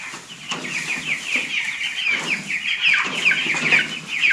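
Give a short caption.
A flock of young Cornish Cross broiler chicks peeping continuously in short high chirps, broken by several loud rustles and knocks.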